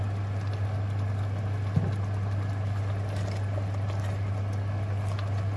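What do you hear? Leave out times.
Wooden spoon stirring a thick stew in a stainless steel pot.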